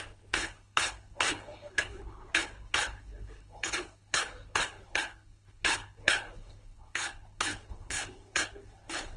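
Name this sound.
scraping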